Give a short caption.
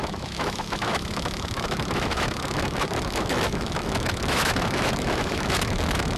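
Heavy wind buffeting on the microphone of a moving motorcycle.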